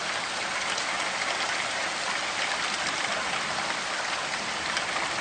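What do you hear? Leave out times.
Heavy rain falling steadily through spruce trees, a dense, even hiss.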